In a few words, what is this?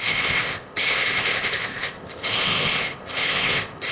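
wood lathe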